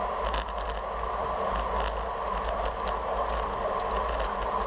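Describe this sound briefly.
Steady wind rush and road noise on the microphone of a camera mounted on a road bike riding at speed among other racers, with scattered clicks.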